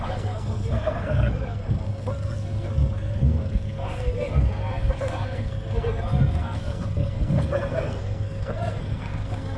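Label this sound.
truck engine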